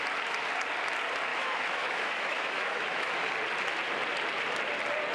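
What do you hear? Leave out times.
Audience applauding: a dense, steady patter of many hands clapping, with a few voices mixed in.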